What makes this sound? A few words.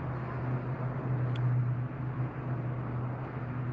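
car engine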